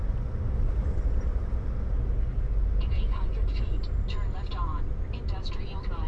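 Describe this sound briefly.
Heavy, steady low rumble of a Volvo VNL860 semi truck's engine and drivetrain heard inside the cab as the truck drives slowly along a street.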